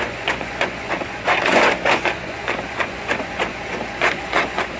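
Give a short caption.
Multifunction printer printing a run of pages: a steady rhythmic clicking and whirring of the mechanism.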